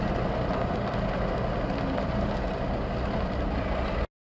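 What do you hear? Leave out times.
1990 Freightliner dump truck's diesel engine running steadily as the truck drives slowly away.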